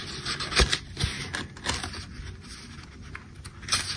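Sheets of printed paper being slid and shuffled on a table by hand: soft paper rustling and scraping, with a few light knocks.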